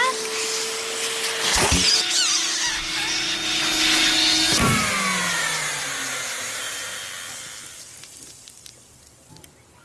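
Canister vacuum cleaner running with a steady whine, jolted by a clunk about two seconds in and another about five seconds in. Its motor then drops in pitch and winds down, fading out by about eight seconds in, with high squeaky glides and crackle over the first half. The vacuum is breaking down: it is left smoking.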